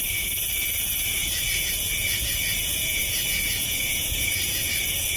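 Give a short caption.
Field recording of several species of singing insects calling at once, a steady chorus of high-pitched buzzes and trills at several pitches layered over one another.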